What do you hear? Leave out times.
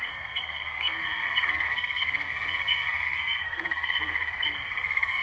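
A chorus of tree frogs.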